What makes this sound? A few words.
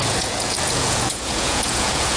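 traffic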